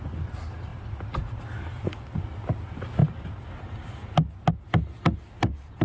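Rubber door weather strip being pressed by hand back onto the door frame: a series of short sharp knocks, sparse at first, then coming about three a second in the second half.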